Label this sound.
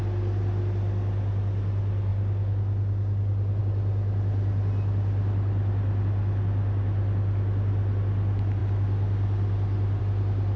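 ship engine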